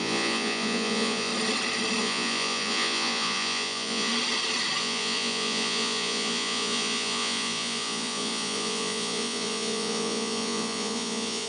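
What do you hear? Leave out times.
Wood lathe spinning an old, dry end-grain bowl blank while a bowl gouge cuts its inside: a steady scraping hiss over the lathe's hum.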